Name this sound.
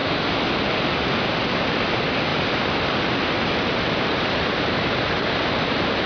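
water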